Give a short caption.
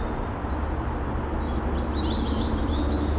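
Steady low rumble of a helicopter, muffled by noise reduction, with small birds chirping over it in short high calls.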